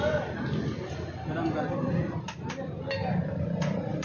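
Background chatter of men's voices, with about four sharp metal clinks in the second half as a knife strikes the steel griddle top while burgers are cut.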